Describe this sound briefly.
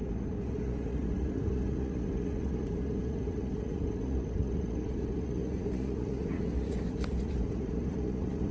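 Steady low machine rumble with a constant hum, with a few faint clicks from a cordless impact wrench being handled; the impact wrench itself is not run.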